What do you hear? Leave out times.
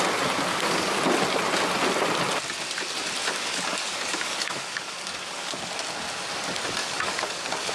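Heavy rain mixed with small hail pelting wet pavement.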